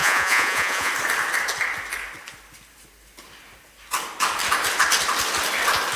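Audience applauding, a dense patter of clapping that fades out about two and a half seconds in, then starts again suddenly about a second and a half later and tails off near the end.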